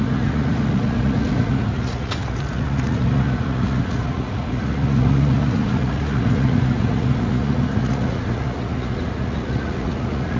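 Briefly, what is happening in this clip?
Mitsubishi L200 pickup's engine running as it wades through a shallow river ford, its pitch swelling up and down several times as it is revved, over a steady rush of water.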